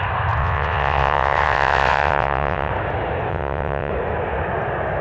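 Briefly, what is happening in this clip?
Dassault Falcon 7X's three Pratt & Whitney Canada PW307A turbofans at take-off power as the jet climbs away.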